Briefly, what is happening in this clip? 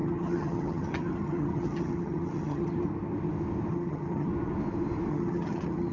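Steady loud hum and rush inside the cabin of a Boeing 737-800 on the ground.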